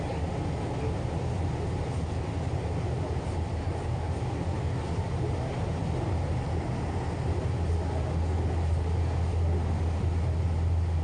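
Link light rail car running at speed, heard from inside the car: a steady low rumble and hum, growing slightly louder over the last several seconds.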